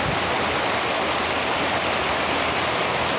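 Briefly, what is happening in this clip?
Shallow rocky stream rushing over stones in riffles.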